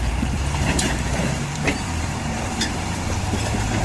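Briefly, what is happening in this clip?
Heavy goods truck's diesel engine labouring at low speed through deep mud.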